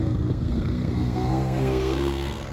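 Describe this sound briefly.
Off-road motorcycle (dirt bike) engine revving as it climbs a dirt track.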